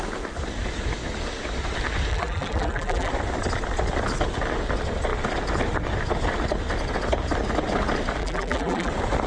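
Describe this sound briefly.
Mountain bike running down a dirt singletrack: wind rushing over the microphone, tyres rolling on dirt, and the bike chattering over bumps.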